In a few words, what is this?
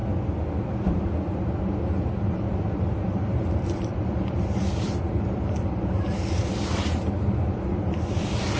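fur brushing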